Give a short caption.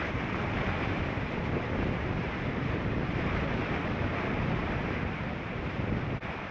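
Ocean surf breaking and whitewater rushing, heard close up at water level as a bodyboard rides a wave in, with wind on the microphone.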